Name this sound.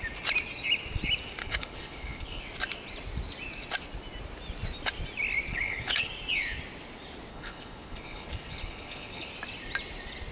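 bamboo tapping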